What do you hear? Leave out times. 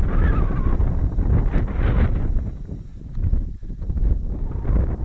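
Wind buffeting a body-worn camera's microphone as a low rumble, with irregular footsteps and knocks on the riveted steel girder of an old railway bridge.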